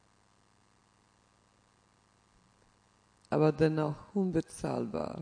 Speech > Solo speech
Glück ist unbezahlbar
speak, female